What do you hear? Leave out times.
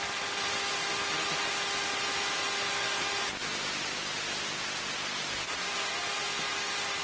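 Loud steady hiss of VHS playback noise from a heavily worn cassette.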